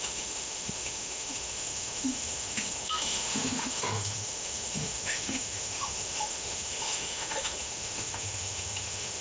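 Biryani masala gravy bubbling and sizzling hard in a large aluminium pot, a steady hiss with a few light clinks and knocks against the pot.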